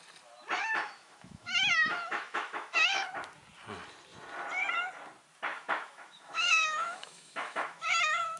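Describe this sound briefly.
A domestic cat meowing over and over.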